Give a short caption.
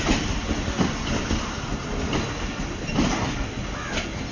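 Railway platform beside a standing passenger train: a steady low rumble with scattered knocks and clatter, a few short squeaks and faint voices.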